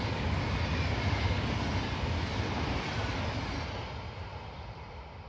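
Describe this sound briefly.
A DB Intercity train of white, red-striped coaches behind a red electric locomotive passing at speed.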